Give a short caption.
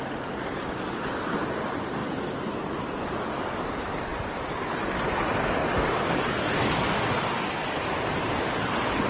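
Sea surf washing and breaking over shore rocks, swelling and easing with each wave, with wind buffeting the microphone.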